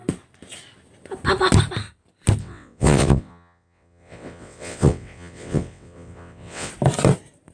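Padded boxing gloves being knocked together: a run of dull thumps and knocks, several in a row, with a pause of about a second near the middle.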